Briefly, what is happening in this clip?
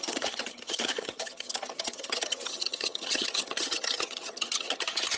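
Clear plastic clamshell packaging crinkling and crackling as hands pull it apart and work a DeWALT bit case free, with many irregular sharp crackles.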